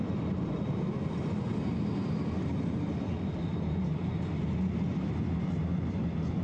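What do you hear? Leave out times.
Freight train of bogie tank wagons rolling past at close range: a steady, unbroken rumble of wheels running on the rails.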